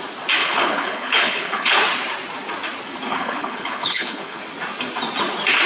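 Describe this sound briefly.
Steady high insect chirring.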